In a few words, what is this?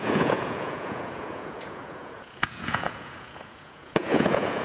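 firework shell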